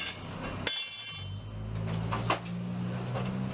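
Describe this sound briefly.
Scattered metal clanks and knocks from a VW Beetle's front bumper being worked loose and pulled down, over a steady low hum.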